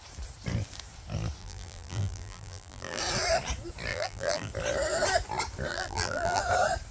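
Pigs grunting, then a run of short pitched squealing calls from about three seconds in.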